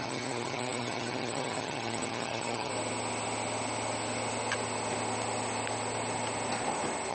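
Diesel engine of a tracked piling rig running steadily at work: an even low hum with mechanical noise and no change in speed.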